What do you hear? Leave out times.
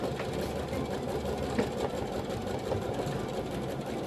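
Bernette Chicago 7 embroidery machine running a design, its needle stitching in a rapid, steady rhythm as the hoop carries the fabric under it.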